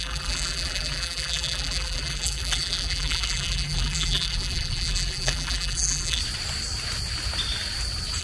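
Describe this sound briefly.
Rural outdoor ambience.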